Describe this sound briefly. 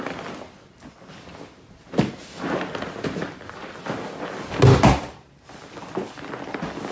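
Bodies thudding onto vinyl-covered foam mats, with rustling of gi cloth as two grapplers drill a guard sweep. A few scattered thumps.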